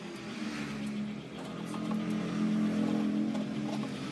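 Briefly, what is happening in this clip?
Motor vehicle engines running and revving, their pitch slowly rising and falling, with light clicks from a plastic scooter body panel being handled.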